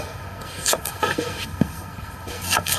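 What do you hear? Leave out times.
Knife cutting through small potatoes on a wooden chopping board: a few sharp knocks as the blade meets the board.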